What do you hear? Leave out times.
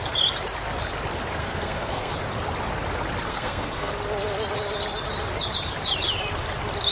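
Birdsong ambience.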